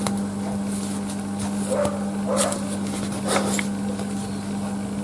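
Paper sewing pattern rustling and sliding softly over stretch fabric as it is shifted into place by hand, in a few short handling sounds over a steady low hum.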